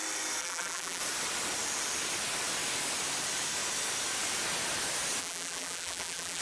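Long-handled, variable-speed angle grinder with a cutting disc, cutting smoothly. The noise is steady and loud and does not change.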